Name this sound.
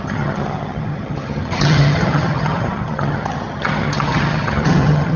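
table tennis ball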